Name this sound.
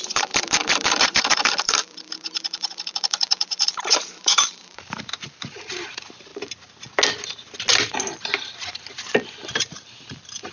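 ratchet wrench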